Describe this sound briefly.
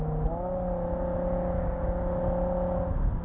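BMW M5 E61's 5.0-litre V10 on its standard rear exhaust boxes, under way.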